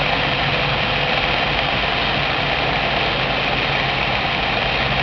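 Steady rushing air noise with a low, even hum underneath, starting abruptly at the very beginning and holding constant throughout.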